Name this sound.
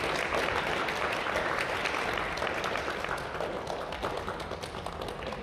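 applause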